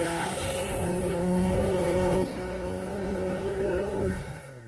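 Maruyama KC2300B 23cc brush-cutter engine running strongly at high speed with a steady pitch. The level drops a step about halfway through, then near the end the pitch falls away quickly as the engine slows.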